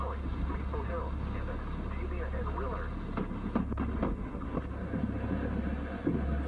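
Car interior heard through a dashcam microphone in a storm: a steady low hum, broken by several sharp cracks a second or more apart as lightning strikes the car.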